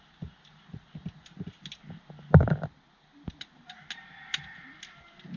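Light plastic clicks and taps from a car's dashboard switch panel and trim being handled, with one louder knock about two and a half seconds in.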